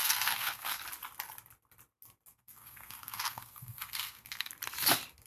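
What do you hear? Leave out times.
Plastic wrapping and paper packaging being handled, crinkling and rustling.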